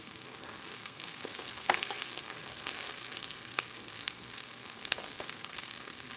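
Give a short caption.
Thin kale-and-chili pancake batter frying in oil in a pan, a steady sizzle and crackle. A few sharp clicks of a spatula against the pan stand out.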